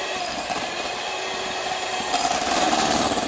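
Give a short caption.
Electric hand mixer running, its beaters creaming butter in a glass bowl.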